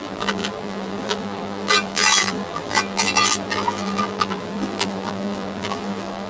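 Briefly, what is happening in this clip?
TIG welding torch being handled and reassembled on a steel bench: irregular clicks, clinks and rattles of the torch's small metal and ceramic parts, in short clusters, over a steady low hum.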